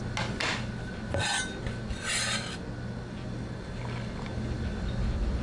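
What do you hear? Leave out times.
Metal spatula scraping a wok while stir-frying rice.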